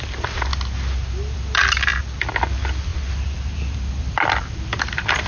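Small plastic toy charms and pieces clicking and tapping as they are handled in a plastic jewelry box, with two louder short crinkly bursts about one and a half and four seconds in, over a steady low rumble.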